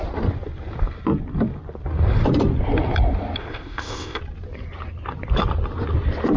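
Scattered knocks and clatter of fishing gear being handled in an aluminum boat, over a low steady rumble.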